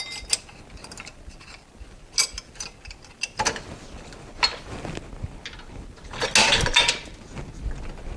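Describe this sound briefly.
Metal clicks, clinks and knocks from hand work on a motorcycle coil-spring shock absorber clamped in a bench vise as it is put back together. The clicks come irregularly.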